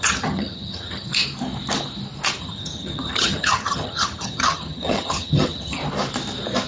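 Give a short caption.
Close-miked chewing and biting of spiced chicken leg pieces eaten by hand.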